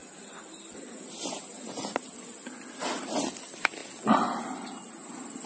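Grass and leaves rustling in several irregular bursts as someone pushes through dense vegetation, with a few sharp twig-like clicks, over a steady high hiss.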